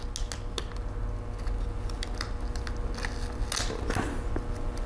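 Small clicks, taps and a brief soft rustle of hands peeling adhesive tape off a laptop's hard-drive caddy to free a cable, over a faint steady hum.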